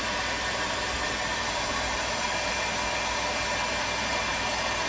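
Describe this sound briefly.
Stanley STEL670 electric heat gun running steadily.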